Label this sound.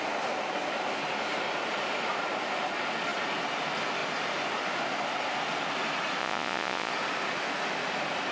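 train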